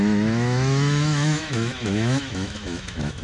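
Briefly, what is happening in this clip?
Dirt bike engine revving.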